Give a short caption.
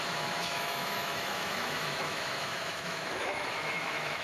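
Large Poreba TPK-90 engine lathe running under power over a constant machine-shop hum.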